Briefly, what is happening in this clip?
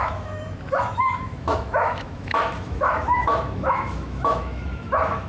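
Animal calls.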